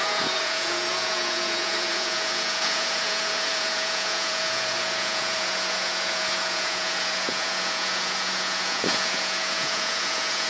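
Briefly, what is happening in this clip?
A small motor running steadily with a whirring rush and a thin steady whine.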